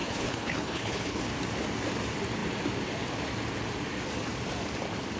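Steady rushing of lake water churned up in the wake of a departing paddle steamer, with wind on the microphone.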